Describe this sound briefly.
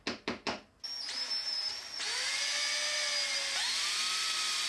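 Four quick sharp taps of a center punch being struck.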